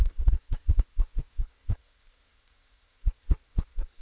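Marker pen strokes on a drawing surface: a quick run of about a dozen short, sharp taps, a pause of about a second, then another run starting near the end.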